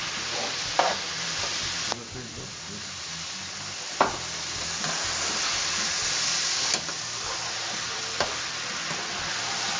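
Minced veal with dark soy sauce sizzling steadily in a hot frying pan as it is stirred with a spatula, with a few sharp clicks of the spatula against the pan.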